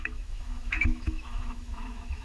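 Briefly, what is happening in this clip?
Small treefrogs calling.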